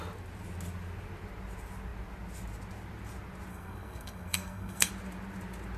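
Small sharp clicks and taps of a soldering iron and wires being handled while soldering a drone's ESC leads, the sharpest about five seconds in, over a low steady hum.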